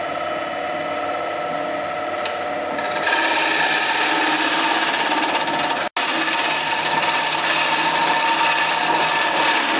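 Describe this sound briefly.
Wood lathe motor running with a steady whine.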